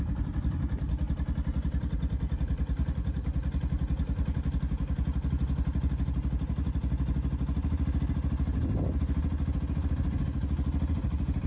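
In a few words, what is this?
motorcycle engine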